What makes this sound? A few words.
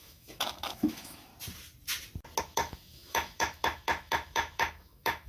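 hammer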